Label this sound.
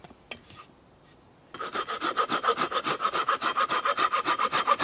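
hand saw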